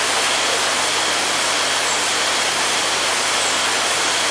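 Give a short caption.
Steady rushing noise of flowing water at the spring pool, with a faint steady high whine over it.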